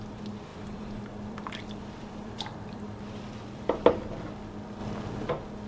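Porcelain soup spoon scooping fish balls and broth out of a pot and pouring them into a noodle bowl: liquid sloshing and dripping, with sharp clinks of the spoon against the pot or bowl, the loudest a close pair a little past halfway and another near the end. A steady low hum runs underneath.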